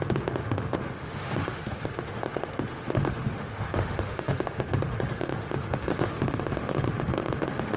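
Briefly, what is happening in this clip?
Fireworks display.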